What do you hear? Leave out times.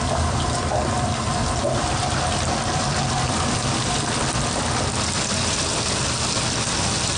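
Hot oil sizzling in a deep fryer as battered foods fry: a steady hiss over a low hum.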